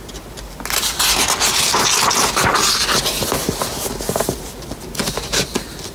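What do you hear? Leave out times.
Paper pages of a printed workbook rustling as a page is turned by hand.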